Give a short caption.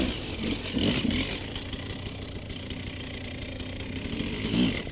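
Dirt bike engines running.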